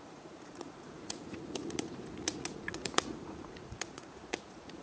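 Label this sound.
clicks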